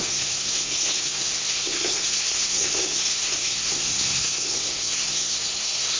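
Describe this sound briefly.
Marinated chicken pieces deep-frying in hot oil in a steel kadai: a steady, high sizzle, with a metal slotted spoon scraping and tapping the pan now and then.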